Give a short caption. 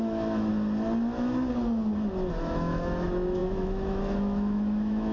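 Toyota Corolla AE92 race car's four-cylinder engine, heard from inside the cabin, pulling hard at high revs during a hillclimb run. Its pitch rises and falls with gear changes and corners.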